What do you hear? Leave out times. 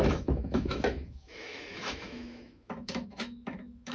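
Handheld gas torch burning with a steady hiss, heating the flywheel boss to break down the Loctite.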